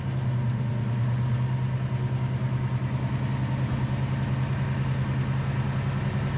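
1968 Mustang's 289 small-block Ford V8, just fired up, flares briefly and then idles steadily with an even, rapid pulse.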